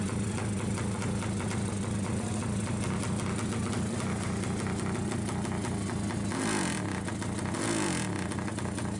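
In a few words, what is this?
motorcycle engine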